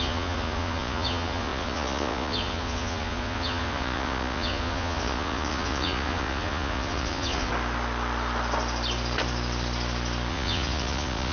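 Outdoor ambience: a bird repeating a short, high, falling chirp about once a second over a steady low hum, with one sharp click about nine and a half seconds in.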